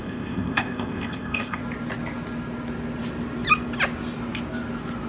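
Very young Maltese puppy squeaking: several short, high-pitched squeaks that fall in pitch, the loudest about three and a half seconds in, over a steady low hum.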